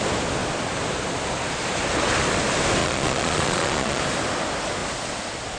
南田村, Daren Township - the waves
Sound of the waves
Zoom H6 XY + Rode NT4